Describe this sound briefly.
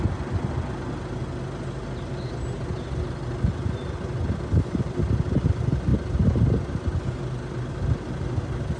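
Wind buffeting the microphone in irregular low gusts, over a faint steady hum.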